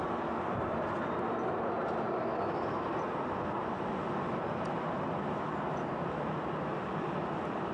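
Boeing 737-800's CFM56-7B turbofan engines running at taxi power: a steady jet rumble and hiss that swells a little about one and a half to two and a half seconds in.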